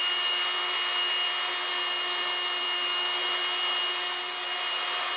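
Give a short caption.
Small benchtop belt sander running, a steady whine over a grinding hiss, as a bone guitar saddle held in vise grips is pressed against the belt to sand its bottom flat down to a marked line.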